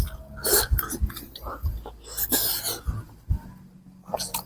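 A person chewing boiled chicken with the mouth full, with short wet smacks and soft breaths through the nose.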